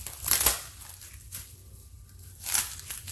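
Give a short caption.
Bubble wrap being crinkled and handled.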